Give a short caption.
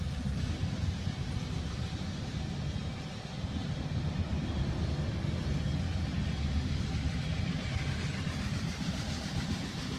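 Freight train of autorack cars rolling past close by, with a steady rumble of steel wheels on the rails.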